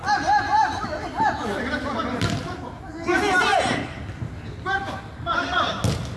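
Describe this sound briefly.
Footballers shouting to each other across the pitch, with about four sharp thuds of a football being kicked.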